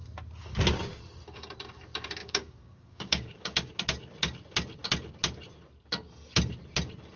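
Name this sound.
impact wrench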